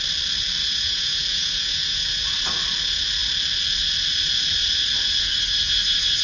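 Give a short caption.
Cicadas singing in a steady, high-pitched chorus with a fast pulsing texture, unbroken throughout.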